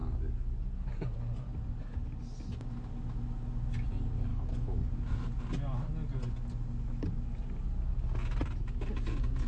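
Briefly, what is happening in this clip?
Boat's engine idling with a steady low hum, with a few sharp clicks as a suction-cup mount is handled against the windscreen.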